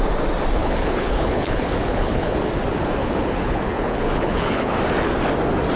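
Ocean surf breaking and washing around the angler's legs, with wind buffeting the microphone; a single sharp click sounds about one and a half seconds in.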